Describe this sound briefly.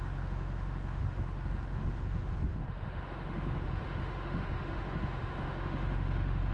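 Leyland 262 tractor's diesel engine running steadily while it powers the trailer's hydraulic tipping.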